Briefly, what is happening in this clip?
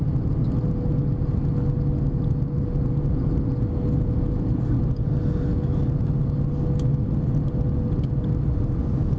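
Cabin noise inside an Airbus A330 descending on approach to land: the steady rush of airflow and drone of the turbofan engines, with a low hum and a steady whine holding its pitch.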